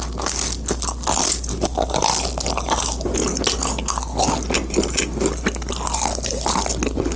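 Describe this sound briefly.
Close-miked, loud chewing of crusty pizza crust: dense, irregular crunching and wet mouth sounds with no talking.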